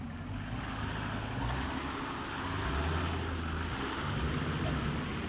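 Engine of a Toyota Land Cruiser 70-series off-roader working close by as it crawls over rough dirt. The low engine note rises and falls with the throttle.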